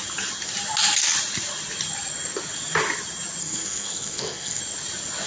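Banana leaf rustling and crinkling in short bursts as it is handled and folded by hand; the loudest two crackles come about a second in, over a faint steady hiss.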